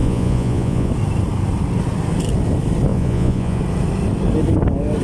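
Motorcycle riding in traffic: a steady rumble of engine, road and wind noise on the handlebar-mounted microphone.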